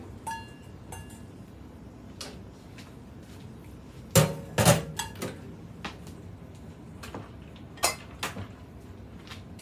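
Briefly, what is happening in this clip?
A spoon clinking, scraping and knocking against pans as potato chunks are scooped into a frying pan.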